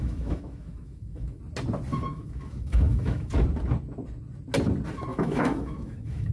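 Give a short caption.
Oil palm fruit bunches being hooked with a steel pole and heaved onto a truck: about half a dozen sharp thuds and knocks at irregular intervals.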